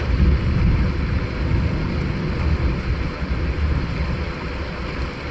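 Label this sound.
thunder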